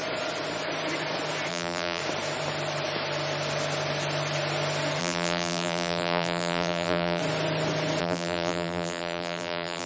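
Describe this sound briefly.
Motorboat engine running at a steady speed: a constant drone with a rushing noise over it.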